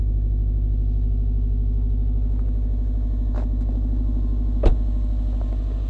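A 2012 Subaru WRX STI's turbocharged 2.5-litre flat-four idling with a steady, pulsing rumble. A car door shuts with a single sharp thud about five seconds in.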